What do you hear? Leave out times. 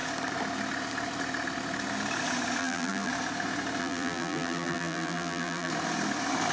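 Mercedes-based off-road prototype's engine idling steadily, its pitch stepping up or down a few times.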